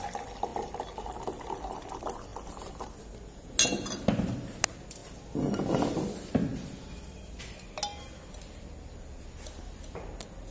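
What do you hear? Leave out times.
Laboratory glassware clinking and knocking, with liquid poured into a glass tube.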